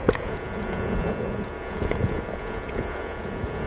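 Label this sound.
water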